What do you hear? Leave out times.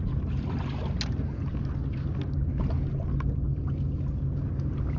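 Boat motor running at a steady idle, a constant low hum.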